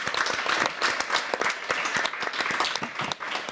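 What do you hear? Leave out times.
Applause.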